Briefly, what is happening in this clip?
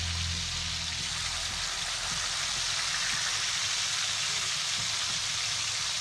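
Pieces of lizardfish marinated with shallot, pepper and chili frying in hot oil in a wok: a steady, even sizzle.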